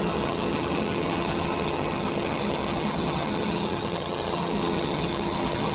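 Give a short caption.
Small benchtop table saw switched on and spinning up to a steady whine while a block of dark hardwood for a knife handle is fed through its blade to cut it in half.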